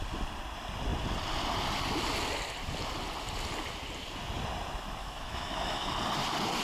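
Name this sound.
sea waves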